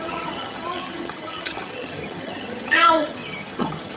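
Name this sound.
child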